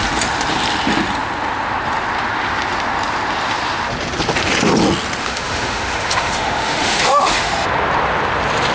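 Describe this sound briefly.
Dead silence for the first moment.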